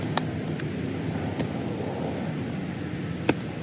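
Steady rumble of road traffic, with three sharp clicks of a shovel blade chopping into sod, the loudest about three and a half seconds in.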